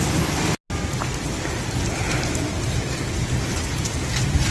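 Steady rain falling, an even hiss of rain on surfaces, that drops out for an instant about a second in.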